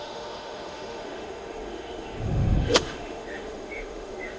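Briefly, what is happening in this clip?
Outdoor ambience: small birds chirping over a steady hiss, with wind rumbling on the microphone.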